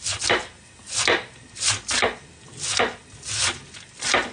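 Kitchen knife slicing through cabbage onto a plastic cutting board, about seven separate strokes at an uneven pace, roughly one every half second to a second.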